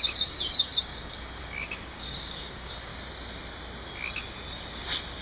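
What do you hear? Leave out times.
A small animal's call.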